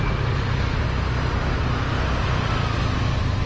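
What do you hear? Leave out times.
Motorbike riding through city traffic: steady engine and road noise under a heavy low rumble, with faint engine pitch rising and falling a few times as the bike and nearby vehicles speed up and slow down.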